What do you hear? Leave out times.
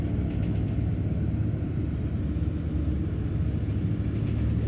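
Diesel engine of a tracked excavator running steadily: a loud, continuous low drone with a constant pitch.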